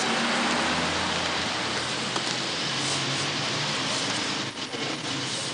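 Street traffic noise: a steady rush of passing vehicles with a low engine hum early on, and a few light knocks near the end as books are handled.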